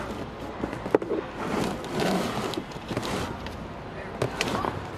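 Large flat-pack cardboard boxes sliding and scraping into a car's cargo area, with several sharp knocks as they bump the car's interior, most of them in the last two seconds.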